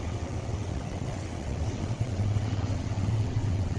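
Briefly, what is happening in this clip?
A motor vehicle running at a steady pace: a low engine drone with a slight pulse, under an even wash of road noise.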